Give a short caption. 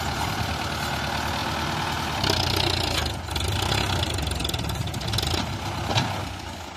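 Diesel tractor engines running: a Massey Ferguson 385 with a loaded trolley and a tractor front-end loader scooping soil and tipping it into the trolley. A few sharp knocks stand out over the steady engine rumble.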